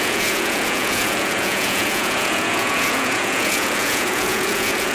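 A pack of stock car engines running hard as the cars race past on a short oval, a loud, steady, dense din.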